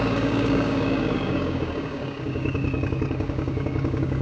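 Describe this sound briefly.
A heavy vehicle's engine running steadily with a deep, even hum.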